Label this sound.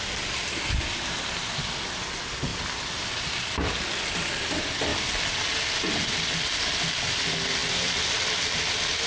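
frying pan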